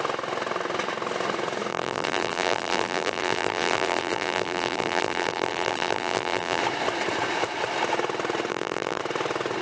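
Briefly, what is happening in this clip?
Railway section car (speeder) running along narrow-gauge track: its engine runs steadily under a fast clatter and rattle of steel wheels on the rails.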